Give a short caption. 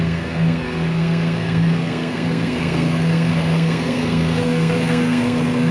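Diesel multiple-unit passenger train running along the platform.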